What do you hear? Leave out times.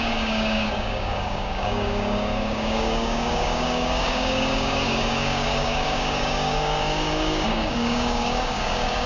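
BMW E46 330 race car's 3.0-litre inline-six under hard racing load, heard from inside the stripped cabin. The revs climb steadily and fall sharply several times as the driver shifts and brakes for corners.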